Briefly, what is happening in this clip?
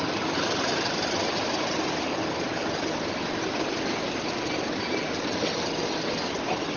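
Economy-class passenger coaches of a departing train rolling past on the rails, a steady rumble of wheels on track.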